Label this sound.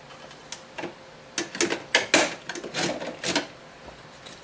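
refrigerator parts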